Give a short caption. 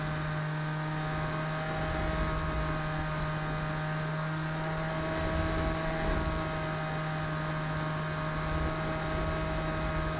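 Model canard airplane's motor running steadily in flight, recorded on board, with wind buffeting the microphone.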